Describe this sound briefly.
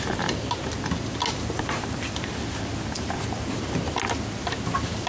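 Light, scattered clicks and taps at irregular intervals.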